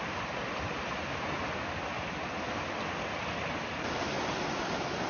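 Fast, wild river rushing over rocks and rapids: a steady noise of white water, slightly louder after about four seconds.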